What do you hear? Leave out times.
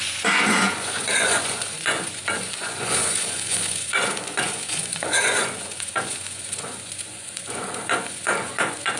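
A metal spoon stirring black gram and onions in a black kadhai, with irregular sharp clicks and scrapes of spoon against the pan over a light sizzle of frying.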